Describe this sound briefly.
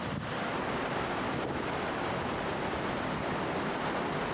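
Rough sea rushing and breaking alongside a container ship under way against heavy swell, with wind buffeting the microphone.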